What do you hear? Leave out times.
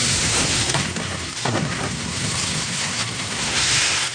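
Heavy rain pelting the Dyneema (DCF) fly of an ultralight backpacking tent, heard from inside: a dense, steady patter with scattered sharper hits and a low rumble underneath.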